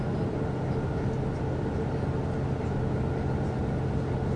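KiHa 182 diesel railcar's DML30HSI engine running steadily, heard inside the passenger car over the train's running noise: a constant drone with a few held engine tones.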